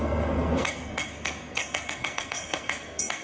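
Airsoft rifle firing a fast string of single shots: sharp clicks starting about half a second in, coming roughly four to six a second.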